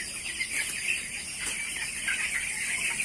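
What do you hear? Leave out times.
A flock of young broiler chicks peeping, many short high chirps overlapping into a continuous chorus, with a few longer falling calls standing out now and then.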